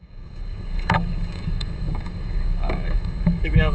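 Handling noise in a plastic kayak: one sharp, loud knock about a second in, then small clicks and low rumbling as the man handles a fish. A man's voice starts near the end.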